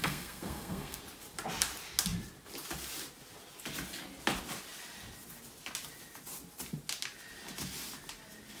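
Scattered small knocks and rustles in a small room as a man unlaces his sneakers on a wooden floor.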